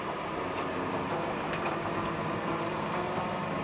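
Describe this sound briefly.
Steady rush of wind and water past a large sailing yacht under way.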